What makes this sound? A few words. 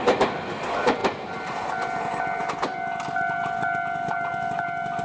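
crossing bell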